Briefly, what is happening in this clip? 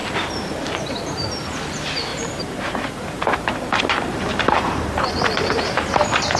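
Sounds of a tennis rally: scuffing footsteps on court.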